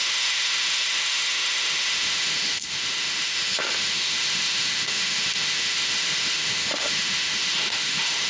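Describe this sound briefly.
Food sizzling in a cast iron skillet over a campfire, a steady hiss broken by a few sharp pops.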